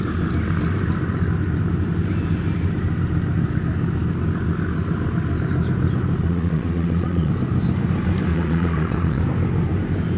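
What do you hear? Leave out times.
Steady low rumble of the passing YOT-01 oil tanker's engine across the water, with faint, scattered high chirps over it.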